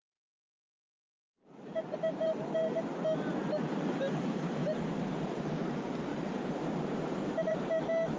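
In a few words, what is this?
metal detector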